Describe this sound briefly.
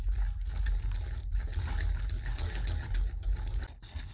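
Wooden pestle grinding and stirring in a suribachi, a ceramic mortar with a ridged inside, scraping continuously as miso is worked into a paste of ground shiso leaves.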